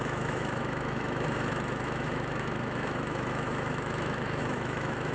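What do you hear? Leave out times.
Riding garden tractor's engine running steadily while the tractor pushes a 48-inch snow blade through snow, a constant unbroken drone.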